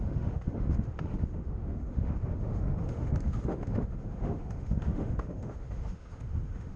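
Wind buffeting the action camera's microphone on a mountain bike riding down a rocky dirt singletrack, with tyres rumbling over loose stones and frequent small knocks and rattles from the bike.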